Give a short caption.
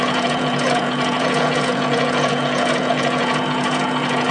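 HP 7585B pen plotter drawing rows of dots: a steady motor whine under rapid, fine ticking as the pen lifts and drops onto the paper.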